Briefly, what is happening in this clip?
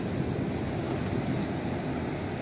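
Steady wash of ocean surf.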